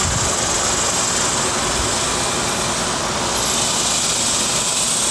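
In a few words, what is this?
insects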